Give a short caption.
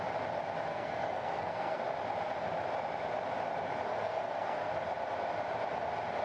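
Passenger train running steadily at speed, heard from on board: a constant noise of wheels rolling on the rails, even and unbroken, with no distinct rail-joint clicks.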